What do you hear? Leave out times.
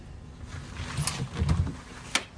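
Clothes being pulled out of a front-loading washing machine drum.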